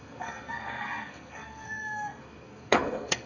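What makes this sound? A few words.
rooster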